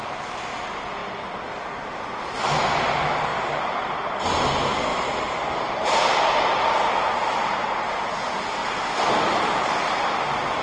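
Ice rink ambience: a steady, rushing noise that grows louder in sudden steps about two and a half, four and a half, five and a half and eight and a half seconds in.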